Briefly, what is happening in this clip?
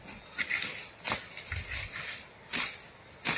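Machete cutting through dry bracken fern and brush.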